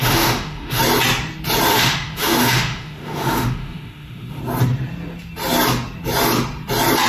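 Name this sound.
sanding block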